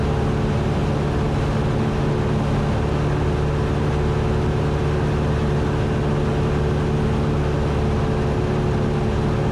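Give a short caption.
Cessna 172's piston engine and propeller running with a steady drone at an unchanging power setting in flight.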